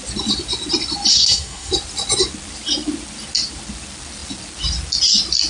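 Graphite pencil scratching across paper in short, irregular strokes, with a few sharper clicks among them.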